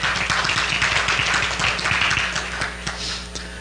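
Congregation applauding, the clapping thinning out and dying away over about three seconds.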